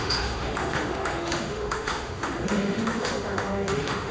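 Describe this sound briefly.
Table tennis rallies: the ball clicking off paddles and tabletops in quick back-and-forth exchanges, with more clicks from several tables in play at once across a large hall, and voices murmuring in the background.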